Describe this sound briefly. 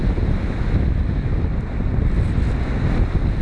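Steady rush of airflow buffeting the onboard camera's microphone on an FPV model aircraft in flight, with a faint steady high whine underneath.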